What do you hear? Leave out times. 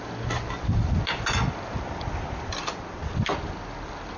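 Scattered clicks and knocks of an air rifle being handled and loaded, with fingers in a tin of pellets.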